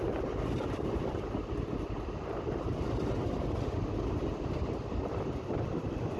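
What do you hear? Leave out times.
Car driving along a paved road: a steady mix of engine and tyre noise, with wind buffeting the microphone.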